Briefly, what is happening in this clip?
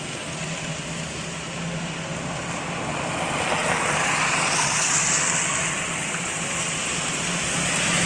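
Street traffic on a wet road.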